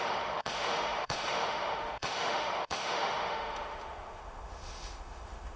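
Five pistol shots from a Taurus PT111 G2 9 mm handgun, fired at an uneven pace a little under a second apart, with the report echoing and dying away after the last shot.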